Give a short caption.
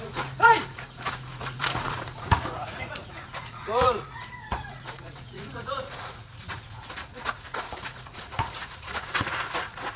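Outdoor pickup basketball: players' voices calling out in short bursts, with the knocks and thuds of the ball and feet on the court.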